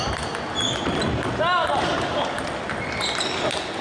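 Celluloid-type table tennis balls clicking sharply off rackets and tables, many irregular knocks overlapping in a reverberant hall, over a murmur of voices.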